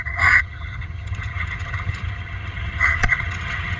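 Downhill mountain bike rolling onto a dirt trail, with tyre rumble and wind on the helmet camera's microphone building as it gathers speed. There is a short loud burst about half a second in, and a single sharp knock from the bike about three seconds in.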